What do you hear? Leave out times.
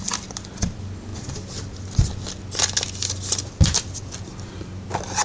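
Thin plastic card sleeves crinkling and rustling as a trading card is handled and slid into them and into a rigid plastic holder, with scattered small clicks of plastic.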